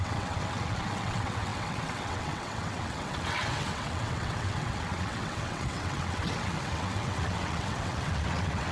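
Steady low rumble of idling vehicle engines, with a short hiss about three seconds in and a sharp click about three seconds later.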